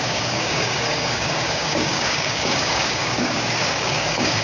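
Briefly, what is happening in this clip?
Thick tomato-and-yogurt masala sizzling in ghee in a non-stick pan as it cooks down until the ghee separates, while a wooden spoon stirs it. A few light clicks and pops from the spoon and bursting bubbles come through the steady sizzle.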